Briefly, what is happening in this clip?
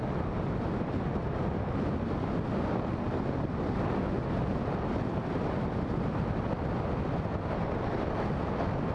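Steady rush of wind across the microphone of a camera mounted on a moving car, mixed with road and tyre noise from driving at speed.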